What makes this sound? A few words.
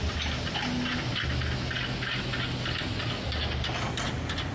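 ratchet wrench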